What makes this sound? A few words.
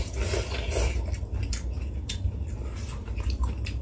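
eating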